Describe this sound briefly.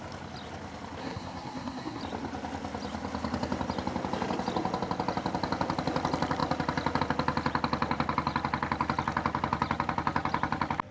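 Small wooden boat's engine puttering in quick, even beats, growing louder as the boat passes close.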